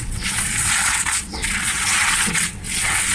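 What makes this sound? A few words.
hand mixing food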